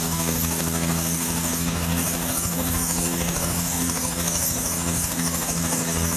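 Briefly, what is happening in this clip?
Bell 206 helicopter running on the ground with its rotor turning: a steady high turbine whine over a low engine and rotor hum.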